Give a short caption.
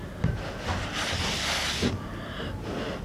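Mukbang eating sounds: light clicks of a plastic fork against a styrofoam food container.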